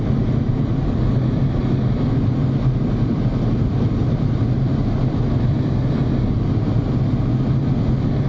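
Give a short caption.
Steady cockpit noise inside a two-seat MiG-29 jet fighter in flight: its twin jet engines and the rushing air make an even, loud noise with a strong low hum that stays unchanged throughout.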